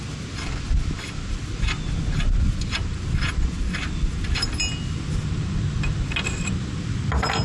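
Light metallic clicks from hand tools on steel, about one or two a second, as a keeper bolt is worked out of a mini skid loader's track tensioner. A louder burst of metal clinking near the end, over a steady low rumble.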